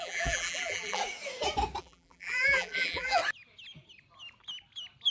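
A young child laughing and squealing. About three seconds in, ducklings start peeping: short, high, falling chirps at about four a second.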